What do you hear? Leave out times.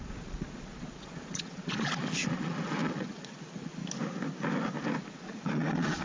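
Shallow water sloshing and splashing in short, irregular bursts as a fish is released by hand.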